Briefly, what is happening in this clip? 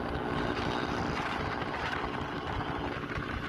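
Motorcycle running at speed, its engine drone mixed with a steady rush of wind over the microphone.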